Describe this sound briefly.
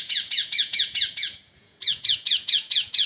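Rose-ringed parakeets calling.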